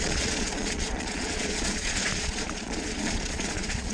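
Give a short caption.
Mountain bike riding over a dirt trail covered in dry fallen leaves: the tyres crackle through the leaves, the bike gives off many small knocks and rattles over the bumps, and wind rumbles on the microphone throughout.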